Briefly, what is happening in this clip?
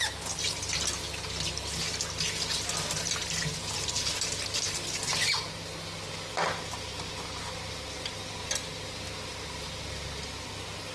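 Metal spatula scraping and tapping against a kadai of frying potatoes and onions.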